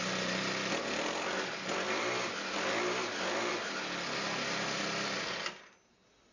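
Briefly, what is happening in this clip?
Craftsman four-stroke string trimmer engine running after a carburetor rebuild and pull-start repair.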